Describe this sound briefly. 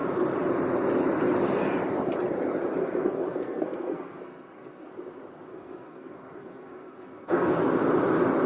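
Steady road and engine noise of a moving car heard from inside the cabin.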